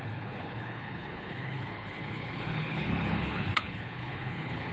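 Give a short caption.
Steady background vehicle and traffic noise.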